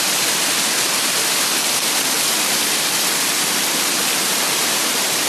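Steady hiss of running water, even and unbroken.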